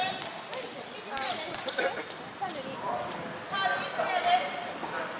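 Several people talking in a gym, with a few scattered sharp knocks, such as a basketball bounced on the wooden court.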